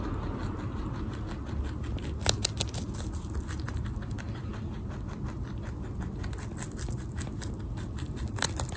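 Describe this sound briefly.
Netherland Dwarf rabbit chewing a raw broccoli stalk very fast: a rapid, continuous run of crisp crunching clicks.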